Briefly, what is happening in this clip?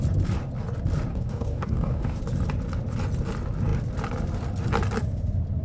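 A loud, low rumbling drone with a faint steady hum above it, under scattered small clicks and ticks from a rope being handled.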